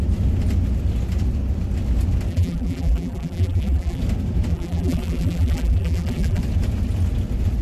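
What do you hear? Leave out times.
Inside the cabin of a moving intercity coach: engine and road noise as a steady low rumble, with faint rattles.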